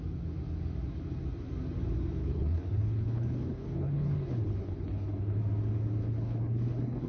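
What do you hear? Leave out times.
A car's engine and road noise heard from inside the cabin while driving.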